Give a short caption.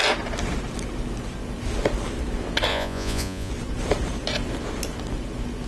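LEGO bricks and plates handled and pressed together: scattered small plastic clicks and taps.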